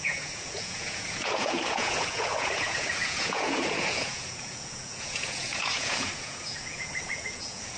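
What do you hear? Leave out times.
Several irregular bursts of water splashing and sloshing, mixed with rustling, as someone wades in a shallow stream handling a long green bamboo pole.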